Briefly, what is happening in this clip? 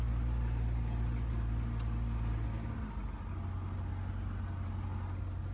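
Belarus MTZ 820 tractor's four-cylinder diesel engine running steadily under load, pulling a disc plough.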